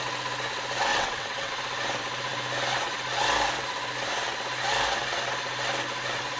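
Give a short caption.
Juki Miyabi J350 long-arm quilting machine stitching as it is guided across a quilt on a frame.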